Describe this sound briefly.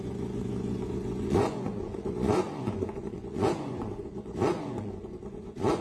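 Kawasaki H2's supercharged inline-four idling through an aftermarket slip-on silencer held onto the open link pipe.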